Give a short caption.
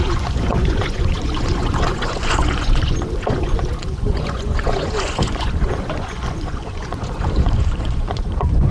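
A kayak moving across open water: steady water and wind noise on the microphone, with occasional light knocks on the hull.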